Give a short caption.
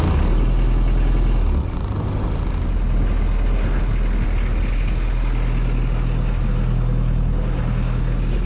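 Small fishing boat's inboard engine running under way, a steady low drone over water and wind noise.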